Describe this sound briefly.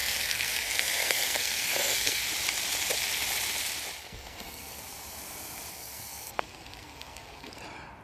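Food frying in a pan on a camping spirit stove.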